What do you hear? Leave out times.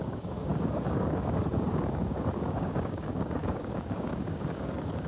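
Wind buffeting the microphone on a moving boat, a steady loud rush with the boat running and water beneath it.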